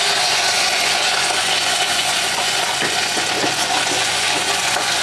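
Sliced onions sizzling steadily in hot mustard oil in a metal kadai, with a spatula stirring and scraping them against the pan from about halfway.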